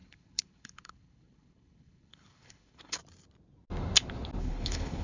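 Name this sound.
hard candy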